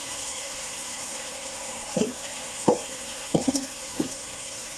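Hot oil and spices sizzling steadily in a pot on a high flame as marinated fish is scraped into it. Five or so short knocks between about two and four and a half seconds in come from the wooden spoon and steel bowl against the pot.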